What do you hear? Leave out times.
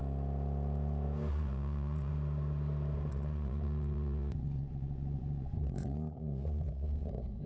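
Ford Focus ST's turbocharged four-cylinder through an MBRP cat-back exhaust, heard at the tailpipes. First it accelerates in normal driving, the pitch climbing in each gear and dropping at each shift.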